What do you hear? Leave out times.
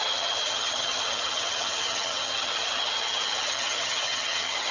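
Portable bandsaw cutting square steel tubing.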